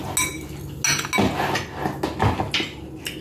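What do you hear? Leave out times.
Metal fork clinking and scraping against a glass bowl in irregular strikes as food is scooped up.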